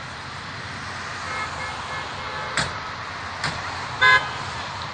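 A single short vehicle horn toot about four seconds in, over a steady background of roadside traffic noise, with a couple of sharp clicks shortly before it.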